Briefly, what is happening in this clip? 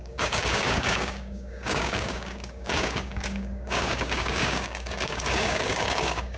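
Thin plastic bag crinkling and rustling in irregular bursts as a kitten moves around inside it.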